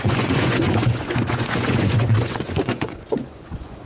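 A basket load of fish tipped into a boat's fish hold: a dense clatter of slaps and knocks as the fish slide and tumble against the hold and each other. It thins out about three seconds in to a few scattered knocks.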